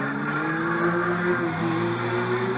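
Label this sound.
race car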